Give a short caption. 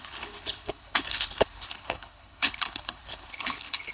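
Hatchet chopping a thin sapling.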